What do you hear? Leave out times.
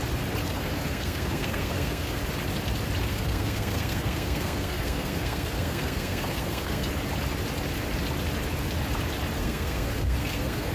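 Steady rain falling outside a window, with scattered drops ticking sharply on nearby surfaces and a couple of louder drop hits.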